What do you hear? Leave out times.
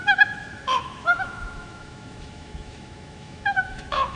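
Common raven calling from a perch: a run of short throaty calls, some sliding down in pitch.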